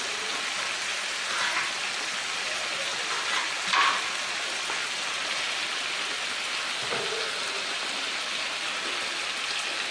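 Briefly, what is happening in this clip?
Meat and sliced onion sizzling in oil in a clay tagine on a gas burner, a steady even hiss.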